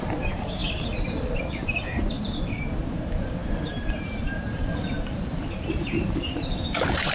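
Small birds chirping now and then over a faint, even background noise. Near the end, a loud burst of noise sets in and lasts more than a second.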